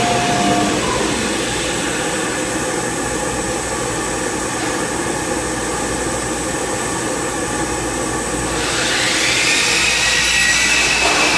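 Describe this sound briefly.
Thermwood 5-axis CNC router running: a steady machine hum made of many tones.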